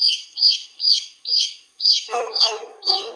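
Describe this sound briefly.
A newly hatched chicken chick peeping loudly.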